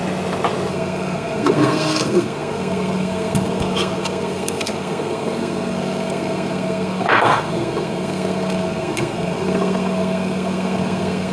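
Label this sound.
3D printer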